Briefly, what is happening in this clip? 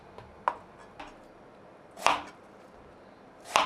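Kitchen knife chopping vegetables on a cutting board: a few single cuts.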